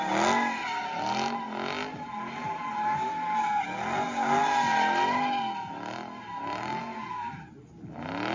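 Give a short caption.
Dodge Charger SRT's V8 revving up and down over and over while its spinning rear tyres squeal in a steady high note, drifting in donuts.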